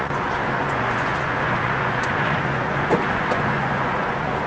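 Steady rumble of an idling vehicle engine, with a constant low hum under it. A brief sharp sound stands out about three seconds in.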